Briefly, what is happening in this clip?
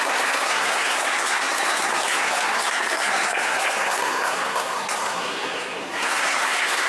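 Audience applauding steadily.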